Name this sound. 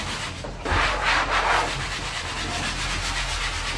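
scrubbing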